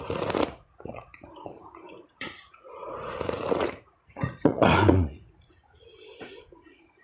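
Loud slurping and sucking of beef rib broth and meat off the bone, close to the mouth, in three long bursts; the loudest, about four and a half seconds in, has a low, throaty rumble.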